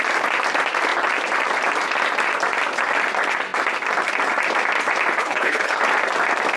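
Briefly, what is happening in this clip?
Audience applause.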